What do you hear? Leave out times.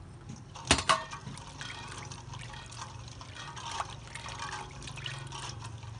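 Hands swishing red chillies and pea eggplants in water in a stainless steel bowl, the water sloshing and splashing unevenly.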